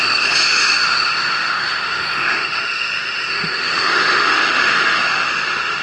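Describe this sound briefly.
Kymco Agility City 125 scooter ridden at low speed.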